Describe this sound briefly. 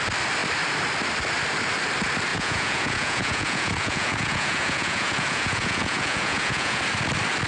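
Waterfall pouring right beside the microphone, with spray spattering onto it: a loud, steady rush full of fine spatters.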